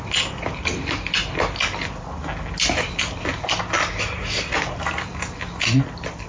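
Close-up eating sounds: irregular crunchy chewing and fingers mixing rice and curry on a steel plate, a steady run of small clicks and crackles.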